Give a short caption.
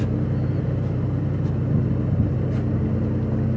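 Car engine idling steadily, a low even hum, with a few faint short high-pitched sounds scattered through it.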